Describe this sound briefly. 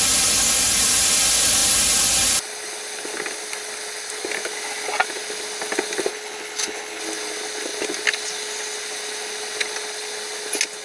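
Beef pieces searing in a smoking-hot nonstick pan.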